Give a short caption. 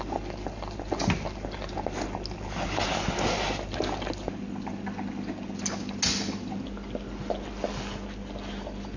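Wet mouth sounds from a whelping English Springer Spaniel and her newborn puppies.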